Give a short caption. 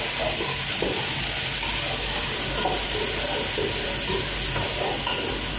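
Sliced onions sizzling as they fry in oil in an aluminium pot, a steady hiss, with scattered scrapes and knocks of a spoon stirring them.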